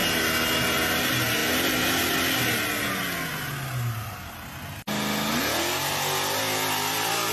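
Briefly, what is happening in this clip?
Truck engines revving hard as they power through deep mud.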